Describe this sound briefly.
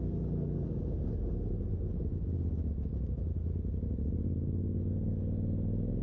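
Polaris RZR side-by-side's engine heard from the cab at low trail speed, rising and falling in pitch several times as throttle is given and let off.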